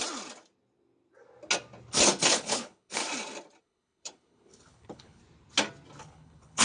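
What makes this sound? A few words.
power drill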